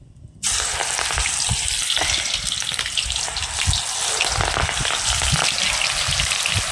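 Mustard-green and gram-flour pakora batter frying in hot oil in an iron kadhai, sizzling steadily with crackles. The sizzle starts about half a second in and cuts off suddenly near the end.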